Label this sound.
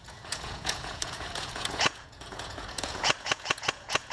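airsoft gun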